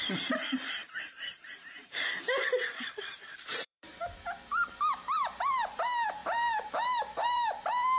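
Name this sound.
dog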